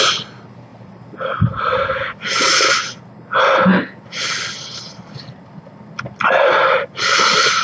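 A man breathing hard and fast through his open mouth, a string of sharp hissing breaths about one a second with a short pause near the middle. He is trying to cool a mouth burning from a ghost chili pepper.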